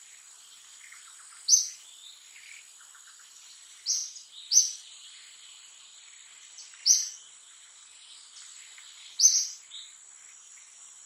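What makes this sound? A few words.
bird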